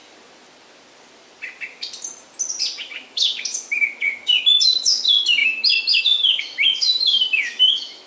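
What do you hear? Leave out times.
Songbirds singing: three long bouts of rapid, high-pitched notes that each sweep downward, with short pauses between the bouts.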